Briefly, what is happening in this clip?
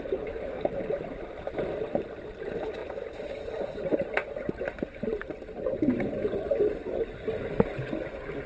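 Muffled underwater sound picked up by a camera submerged in a swimming pool.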